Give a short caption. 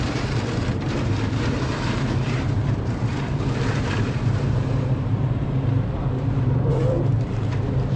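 Skick electric snow scooter running over snow.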